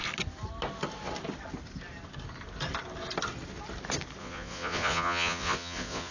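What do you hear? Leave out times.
Metal tongs clinking against a metal cooking pot and cooked crabs being set down on a plastic plate: scattered sharp clicks and knocks, about half a dozen, with quiet handling noise between them.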